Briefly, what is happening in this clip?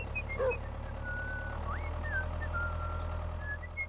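Steady low tractor engine rumble laid under the toy tractor as it drives.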